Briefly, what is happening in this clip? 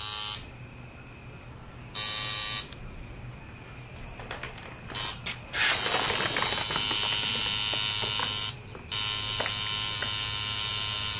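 Tattoo machine buzzing steadily as its needle works ink into skin.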